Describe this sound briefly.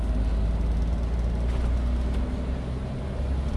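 SOR NB12 city bus heard from inside the cabin, its diesel engine running steadily with a deep drone.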